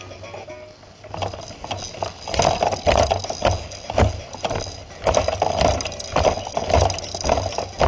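Fisher-Price baby bouncer rattling and knocking as it bounces, in a steady rhythm of about two knocks a second that starts about a second in.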